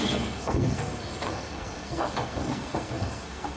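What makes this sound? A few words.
winch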